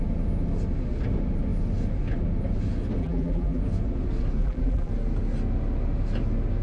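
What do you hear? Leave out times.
A heavy engine running steadily with a deep rumble.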